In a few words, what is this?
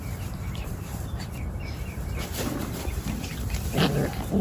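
puppy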